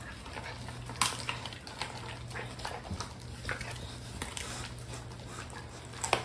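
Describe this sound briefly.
Two Rottweiler puppies chewing duck feet.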